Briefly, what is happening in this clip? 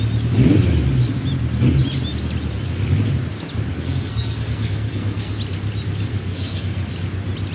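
Motor vehicles passing by, engine and tyre noise swelling and fading with a falling pitch.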